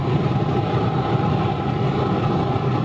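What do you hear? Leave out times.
Waste vegetable oil burner and its blower firing into a brick-lined steel-drum furnace: a loud, steady low rumble of flame and forced air.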